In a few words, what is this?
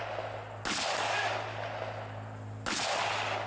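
rifle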